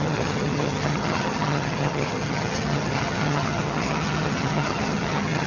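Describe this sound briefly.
Pakistan Railways passenger coaches passing close by at speed: a loud, steady noise of wheels running on the rails.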